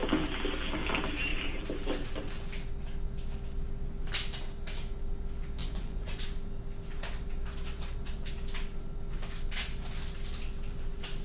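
Scattered, irregular clicks and taps like computer keyboard typing, picked up by an open microphone on a video call. A steady hum sets in about two seconds in.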